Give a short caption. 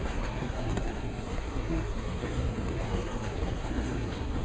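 Freight train cars rolling past: a steady rumble of steel wheels on rail with the clickety-clack of wheels over rail joints.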